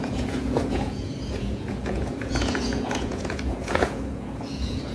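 Paper flour bag rustling and flour being poured into a plastic blender jar: faint rustles and light taps, with one sharper tap about four seconds in.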